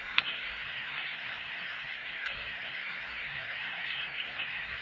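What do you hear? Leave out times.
Garden hose water running steadily into a plastic watering can.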